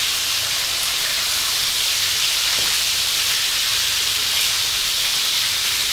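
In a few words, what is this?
frying food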